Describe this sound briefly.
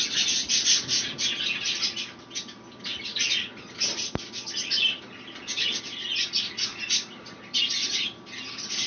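Budgerigar chattering: a continuous run of quick, high chirps and clicks.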